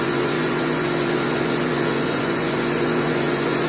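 Multifunction ozonizer's air pump humming steadily as it runs, feeding ozone through a tube into a glass of water.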